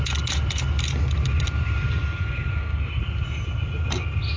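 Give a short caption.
Hand-turned carbide cutter of a Timberline-style chainsaw sharpener rasping against a chain tooth.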